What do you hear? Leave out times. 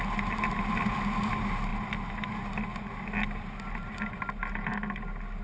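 Steady wind rushing over the microphone of a camera mounted on a hang glider in flight. A flight variometer beeps faintly through it in several stretches, its beeps gliding up and down in pitch with the rate of climb.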